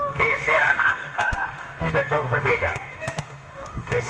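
A man's commentary voice, with a few sharp thuds of a volleyball bounced on the hard court before a serve, about a second in and again near the end.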